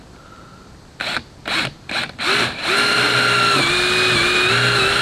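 Cordless drill working into the boat's deck: four short trigger bursts, then a steady run of about three seconds whose pitch sags slightly under load.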